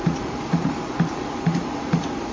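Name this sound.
dripping water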